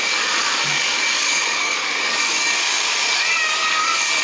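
Cordless stick vacuum cleaner running steadily as it is pushed over a wooden floor: a constant high whine over the rush of air.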